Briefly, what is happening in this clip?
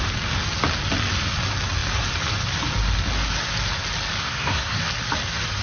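Okra and prawns frying in a kadai, a faint steady sizzle, with a few light taps of a wooden spatula stirring them.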